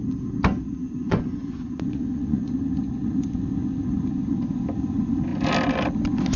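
Propane burner of the camper's water heater lit and burning with a steady low rumble, a few sharp clicks in the first two seconds. A short rustle near the end.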